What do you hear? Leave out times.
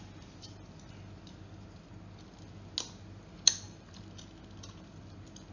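Wooden chopsticks and metal tongs knocking and clinking against the inner pot of a Ninja Foodi pressure cooker while handling braised pork trotters in sauce.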